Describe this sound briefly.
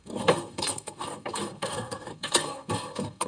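Irregular clicks, clinks and rustling as hands work under a sink, handling a faucet's metal fittings and hoses to fasten it in place.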